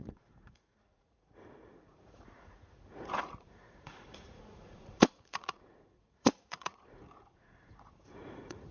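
A pump-action paintball marker, a CCM T2, fires two sharp shots about a second apart. Each shot is followed by a pair of quieter clicks, typical of the pump being cycled. A short rustle comes a couple of seconds before the first shot.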